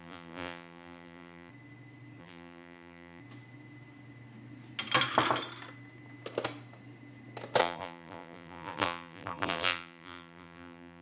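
Kitchen dishes and utensils clattering: a burst of sharp clinks and knocks about halfway through, then several more over the next few seconds, over a steady low hum.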